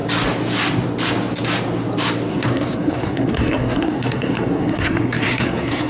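Handling noise as the recording camera is picked up and moved: irregular rustles and scrapes with a few sharp clicks, the sharpest a little past halfway, over a faint steady hum.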